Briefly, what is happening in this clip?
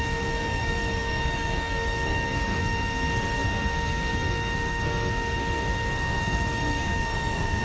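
Electric motor and propeller of an FPV flying wing at steady throttle, heard through the onboard camera: a constant whine that holds its pitch, over heavy wind rush on the microphone.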